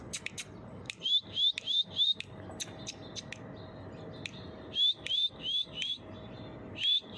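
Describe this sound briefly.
A bird calling.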